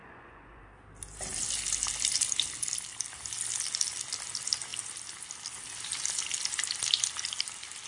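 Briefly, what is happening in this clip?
Corn-potato cheese balls deep-frying in hot oil: a steady sizzle full of sharp crackles and pops.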